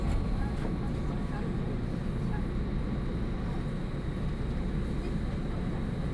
Taipei, Taiwan - Take the MRT
Inside the MRT train, Sony PCM D50 + Soundman OKM II